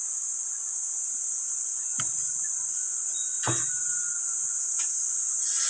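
A steady, high-pitched insect chorus of crickets or cicadas, with a few knocking footsteps on a stairway's treads: three knocks, the loudest about three and a half seconds in.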